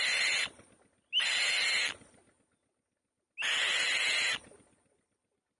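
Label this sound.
kite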